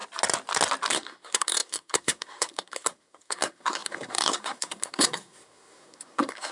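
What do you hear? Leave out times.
High-current DC arc from a copper rod fed by four 12 V lead-acid batteries in series (48 V), shorting across a motherboard's ground plane.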